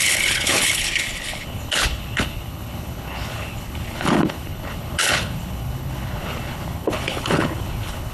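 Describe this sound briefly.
Shovel and rake working loose soil and grass on a canvas drop cloth: a run of scraping, scooping strokes and sharp knocks.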